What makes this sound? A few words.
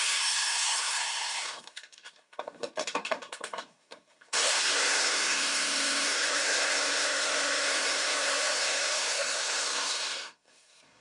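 jigsaw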